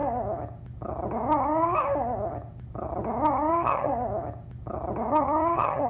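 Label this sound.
dog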